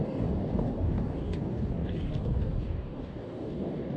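Steady low rush of wind on the microphone mixed with sea noise, with a few faint ticks.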